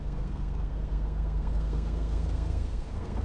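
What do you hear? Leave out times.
BMW M850i's 4.4-litre twin-turbo V8 accelerating hard in sport mode with the top down: loud exhaust under a rush of wind over the open cabin.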